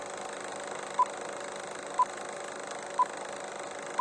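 Film countdown leader: a short, high beep once a second, three times, over a steady hiss of old film-soundtrack noise.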